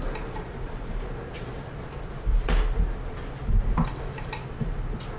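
Trading cards handled by hand: a few soft clicks and taps as cards are flipped and shifted against each other, the sharpest about two and a half seconds in.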